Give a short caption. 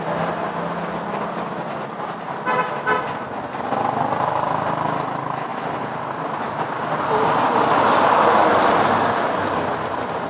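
Street traffic: motor vehicles running and passing.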